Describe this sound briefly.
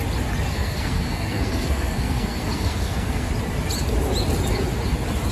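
Outdoor ambience: a steady low rumble, with faint high chirps from birds now and then.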